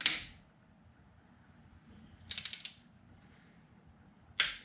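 Long ratchet-head torque wrench clicking on loose cylinder head bolts as they are tightened: one sharp click just after the start, a quick run of ratchet clicks in the middle, and another sharp click near the end.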